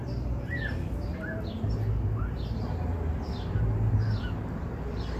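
Small birds chirping: many short, quick chirps, several a second, over a steady low rumble.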